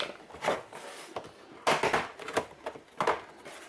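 Plastic bottom cover of a laptop being worked loose and lifted off by hand: a series of sharp clicks and knocks, irregular and loudest about two seconds in.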